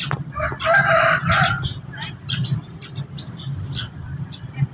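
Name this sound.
rooster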